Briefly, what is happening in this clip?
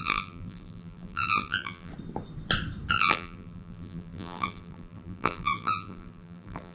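Squeaker inside a dog's fabric chew toy squeaking as she bites down on it.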